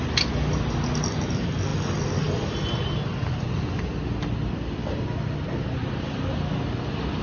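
Steady street traffic noise from passing road vehicles, with a sharp click a little under half a second in.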